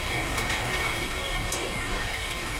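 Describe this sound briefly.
Steady machine noise with a thin, constant whine and a wash of hiss, like a small motor or pump running, with a few faint clicks.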